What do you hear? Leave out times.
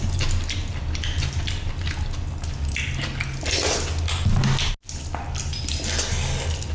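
Close-up eating sounds of a man eating curry and rice by hand: wet mouth smacks and chewing, with fingers squishing rice on the plate, making many short clicks.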